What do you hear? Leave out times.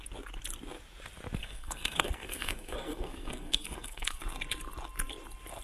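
Prawn shells crackling and snapping in quick, irregular clicks as a prawn is pulled apart and peeled by hand.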